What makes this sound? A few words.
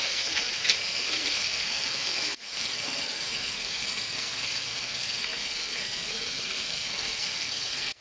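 hiss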